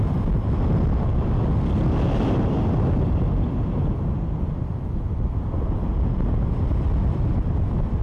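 Loud, steady wind noise from airflow buffeting the microphone of a camera carried by a paraglider pilot in flight.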